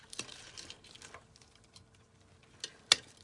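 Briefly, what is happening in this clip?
Bundles of insulated power-supply wires handled and sorted by hand: soft rustling and light rattling, broken by a handful of sharp clicks from wire cutters being worked among the wires.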